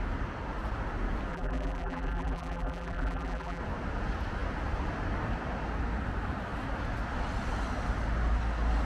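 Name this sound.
traffic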